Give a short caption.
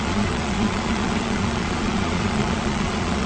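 A steady low machine hum.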